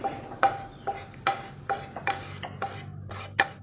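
A spatula scraping and tapping against a non-stick kadai as thick gravy is scraped out into a glass bowl: a quick, irregular series of short scrapes and knocks, each leaving a brief ring from the pan.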